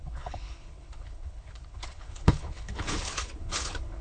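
Small handling noises at a table: a single sharp knock about two and a half seconds in, followed by about a second of rustling.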